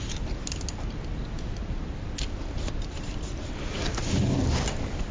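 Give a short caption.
Pencil scratching on paper in short, quick strokes, heard as scattered faint clicks and scratches.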